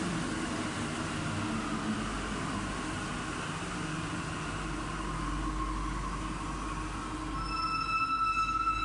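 Santiago Metro NS-16 rubber-tyred train pulling away from the platform: a steady rumble of the cars running past, with a whine that falls slightly in pitch through the middle. About seven and a half seconds in, a steady high whine sets in.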